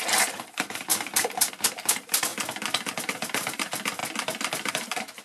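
Handheld stick blender running in a bowl of thickening cold-process soap batter: a steady motor hum with many irregular clicks and taps.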